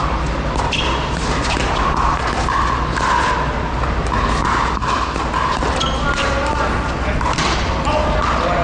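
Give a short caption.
Pickleball paddles striking the plastic ball in a doubles rally: a run of sharp pops at uneven intervals, over a steady murmur of voices.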